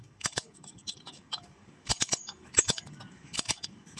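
Sharp metallic clicks and taps, often in pairs or small clusters at uneven intervals, as the camshaft is worked into its bearing in the aluminium cylinder head.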